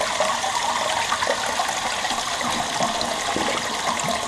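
Toilet tank refilling after a flush: water rushing steadily out of the float-cup fill valve and splashing into the tank, a normal, quick refill.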